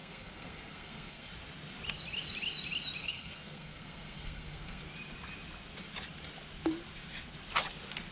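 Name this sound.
bird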